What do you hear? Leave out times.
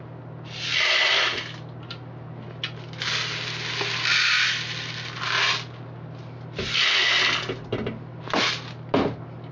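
Electric hot-air popcorn popper running.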